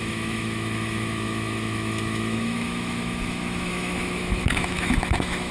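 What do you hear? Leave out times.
Towboat's engine running steadily under way, with a wash of water and wind noise.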